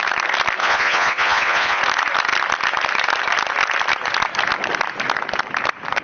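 Crowd applauding, the clapping dense and steady, thinning out a little near the end.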